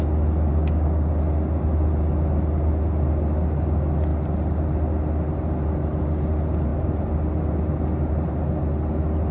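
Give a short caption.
Steady cabin noise of a Boeing 737-800 in flight: a deep, even drone of the CFM56 engines and airflow with a couple of steady tones in it, and faint crinkling of a paper wrapper being handled close by.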